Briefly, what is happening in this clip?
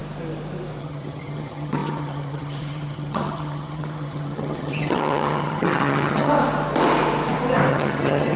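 Padel rally: solid padel paddles strike the ball, and the ball bounces off the court and glass walls in a run of sharp knocks at irregular intervals.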